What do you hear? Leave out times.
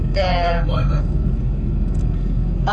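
Steady low rumble of a car's engine and tyres heard from inside the cabin while driving.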